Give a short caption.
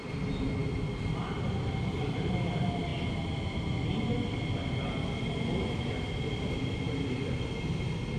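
Kawasaki–CRRC Qingdao Sifang C151A metro train pulling into a station platform and slowing. Its wheels rumble steadily on the track under steady high-pitched whines, and a fainter motor tone falls slowly in pitch as it brakes.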